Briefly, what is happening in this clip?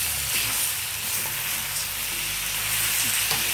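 Lamb and vegetables sizzling and frying in a hot wok while a spoon stirs and turns them.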